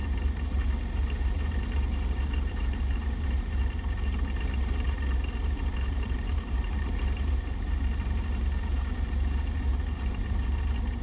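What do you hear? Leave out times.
Motorcycle riding at a steady cruising speed, its engine running evenly under a heavy low rumble of wind and road noise.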